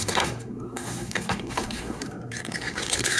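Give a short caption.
Hands handling a sheet of paper and small hard objects on a stone countertop.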